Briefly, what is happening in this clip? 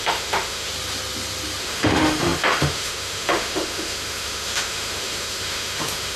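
Ground beef and sausage meat sizzling in a frying pan, with a spoon scraping and knocking against the pan.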